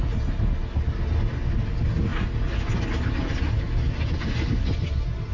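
Mountain bike rolling fast downhill over a rough gravel road. Wind rumbles on the microphone under the hum of the tyres, with scattered crunches and rattles as the bike goes over the bumps.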